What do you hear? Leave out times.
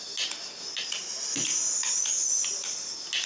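Cutlery clinking against plates at a dinner table.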